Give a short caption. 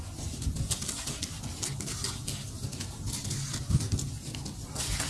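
Dry gritty clumps being crushed and broken apart by bare hands, with irregular crisp crunching and crackling as they crumble and grains trickle down, over a steady low rumble.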